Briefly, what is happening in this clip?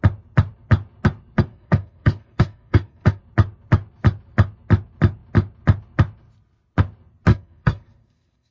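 A wooden loaf soap mold full of freshly poured soap batter being knocked down repeatedly on a countertop to tap air bubbles up to the surface.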